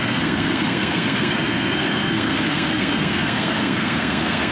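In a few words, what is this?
jet engine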